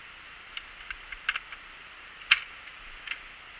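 Scattered light clicks and ticks, with one much louder, sharp airsoft gun shot a little past halfway through.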